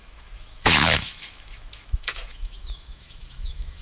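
Storm 360 gas airsoft grenade going off: one sharp blast of gas about a second in, fading quickly, with a few light ticks afterwards.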